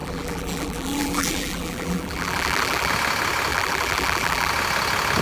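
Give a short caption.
2004 Nova Bus city bus running, heard first from inside the cabin as a steady low drone.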